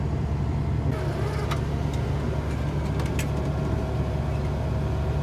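Steady low hum of an idling van engine, with several light clicks and knocks over it.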